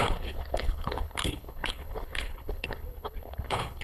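Close-miked chewing of a mouthful of chow mein, a run of short sharp wet mouth clicks several times a second.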